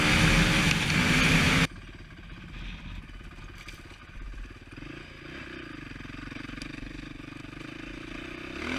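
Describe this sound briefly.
2007 Honda TRX450R quad's single-cylinder four-stroke engine accelerating hard, its pitch rising and falling as it revs up through the gears, with wind noise on the microphone.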